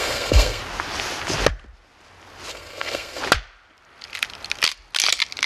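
Split firewood being pulled apart by hand, the fibres tearing in a quick run of sharp cracks and splintering near the end. Before that come a couple of dull thumps and a single sharp crack.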